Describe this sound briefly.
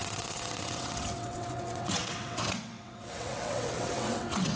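JOOKE CNC template sewing machine quilting a down-jacket sleeve panel: a steady, rapid needle clatter.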